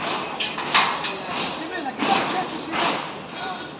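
Men's voices talking and calling out, with a sharp knock about a second in.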